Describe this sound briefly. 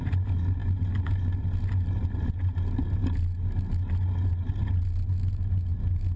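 Steady low rumble of riding noise picked up by a camera mounted on a moving bicycle's frame.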